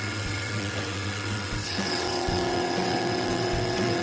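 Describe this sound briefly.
Milling machine spindle driving a two-insert carbide dovetail cutter through hard steel: a steady machining whine made of several fixed tones over a low hum.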